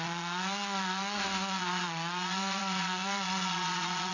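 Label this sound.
chainsaw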